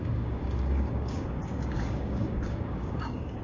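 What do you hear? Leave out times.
Close-up eating sounds: chewing a bite of toast.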